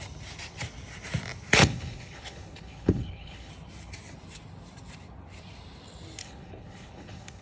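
Hands handling a brass quick-connect coupler and fittings on a soft-wash wand: a few sharp clicks and knocks, the loudest about one and a half seconds in and another about two and a half seconds in, over quiet rubbing.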